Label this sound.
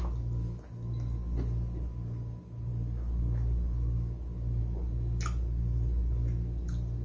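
air conditioner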